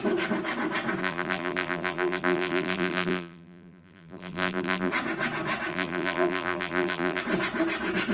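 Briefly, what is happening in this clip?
A hand file scraping in quick, even strokes along the edge of a wooden cello back plate during rough edgework.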